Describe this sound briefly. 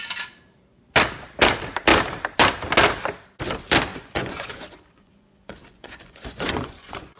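Brown paper bag crinkling and crackling as it is handled.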